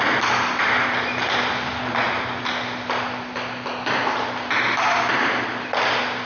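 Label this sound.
table tennis ball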